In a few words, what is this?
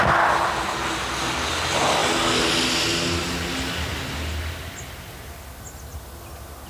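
vehicle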